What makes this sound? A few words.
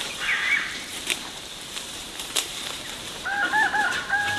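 chicken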